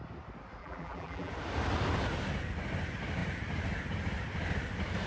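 Amtrak Acela Express high-speed trainset passing close by at speed: a rush of wheel-on-rail and air noise that builds over the first two seconds, then stays loud, a low rumble under a broad hiss.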